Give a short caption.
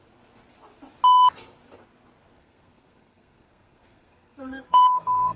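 Censor bleeps.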